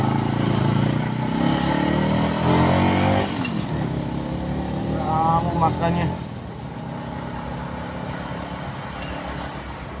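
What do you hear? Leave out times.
Motor vehicles passing on the road.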